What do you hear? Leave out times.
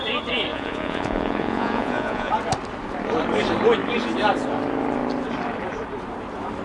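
Indistinct shouts and calls from players on an outdoor football pitch, with a few sharp knocks scattered through.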